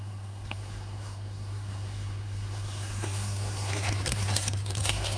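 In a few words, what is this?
plastic bag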